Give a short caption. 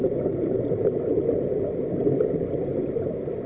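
Muffled underwater sound of scuba divers breathing through their regulators, with exhaled bubbles gurgling, heard as a continuous low rumble with a few sharp clicks scattered through it.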